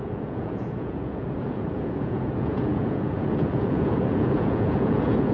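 Steady low rumbling roar, like wind buffeting the microphone, with no distinct bangs, slowly growing louder.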